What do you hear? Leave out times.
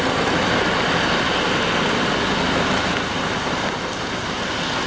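Cars driving through standing floodwater on a wet road, their tyres hissing and throwing up spray over steady rain, with the sound changing abruptly several times.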